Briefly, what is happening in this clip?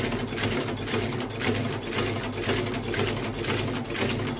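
Shoe sole stitching machine running, sewing a new leather sole around the shoe's edge.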